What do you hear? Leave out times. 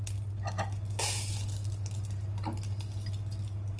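Yellowtail collar grilling on a tabletop charcoal shichirin, its fat dripping onto the hot charcoal and sizzling, with scattered sharp pops.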